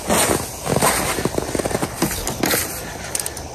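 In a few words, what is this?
footsteps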